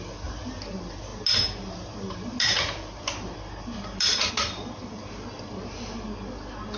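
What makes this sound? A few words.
wrench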